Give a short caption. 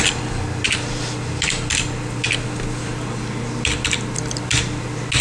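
Typing on a computer keyboard: about a dozen irregular keystrokes.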